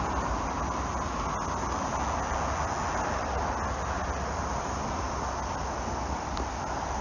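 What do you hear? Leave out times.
Ko-ezo-zemi cicada (Lyristes bihamatus) buzzing in one steady, unbroken drone, with a low rumble underneath.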